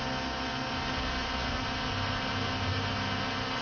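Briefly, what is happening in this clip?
WLtoys XK X1 quadcopter drone's electric motors and propellers whining steadily in flight, picked up by the camera on board.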